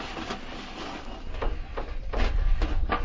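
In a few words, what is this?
dishes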